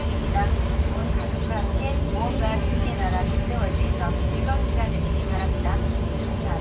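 Steady low rumble and hum of a monorail car running along its track, heard from inside the car, with indistinct voices talking in the background.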